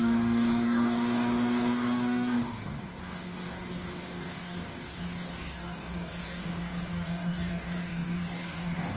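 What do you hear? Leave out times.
Ferrari Portofino's twin-turbo V8 with a Tubi Style aftermarket exhaust, run on a chassis dynamometer.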